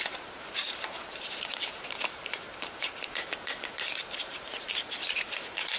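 Small hard-plastic Bumblebee Transformers figure handled and bent at its joints: a run of light plastic clicks and rattles, sparse at first and then quick and frequent, the sharpest click about five and a half seconds in.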